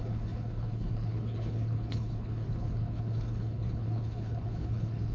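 Steady low drone of an Airbus A330 airliner's engines and cabin air, heard from inside the passenger cabin, holding an even level throughout with a few faint ticks over it.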